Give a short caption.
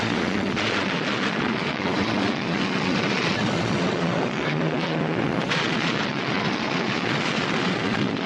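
Heavy naval gunfire, shot after shot at irregular intervals, mixed with explosions over a steady rushing noise.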